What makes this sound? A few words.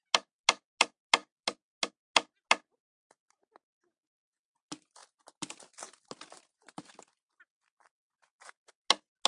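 knocks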